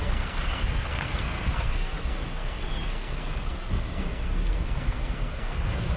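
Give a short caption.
A vehicle driving slowly on a dirt track: a steady low engine and tyre rumble.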